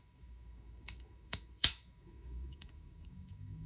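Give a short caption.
Victorinox Swiss Army knife with ribbed aluminium scales having its blades and tools pulled open and snapped into place: about six sharp metallic clicks at uneven intervals.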